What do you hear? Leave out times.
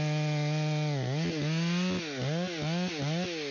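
Stihl MS 661 two-stroke chainsaw cutting into a white fir trunk at full throttle, its pitch dipping and recovering again and again.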